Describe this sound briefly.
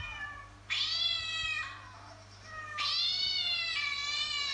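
A mother cat's call to her kittens.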